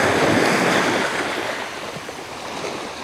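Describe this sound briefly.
Small waves washing up and draining back on a sand beach at the water's edge.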